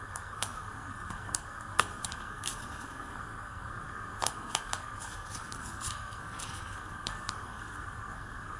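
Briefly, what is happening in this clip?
Folded origami paper being handled, pressed and smoothed by hand: scattered short paper rustles and clicks at irregular intervals over a steady faint background hiss.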